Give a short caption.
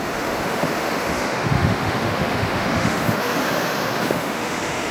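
Ocean surf breaking and washing through the shallows in a steady, unbroken rush.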